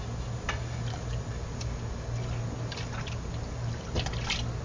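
Dissolved borax solution poured from a glass jar into a plastic bucket of water, with a few short, scattered splashes and drips over a steady low hum.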